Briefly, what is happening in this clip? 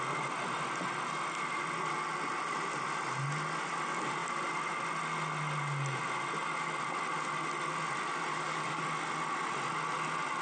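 Steady mechanical hum with several constant tones, recorded underwater through the camera housing.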